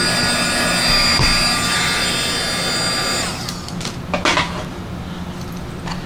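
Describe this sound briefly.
Handheld craft heat gun running steadily, a motor whine over blowing air, as it dries a fresh coat of paint on a wooden frame.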